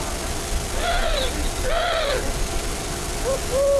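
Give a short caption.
A dove cooing.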